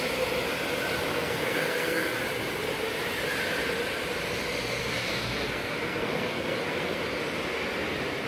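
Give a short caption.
Electric go-karts racing on an indoor track: a steady whine of their motors over tyre noise in a large hall, rising and falling a little as karts pass.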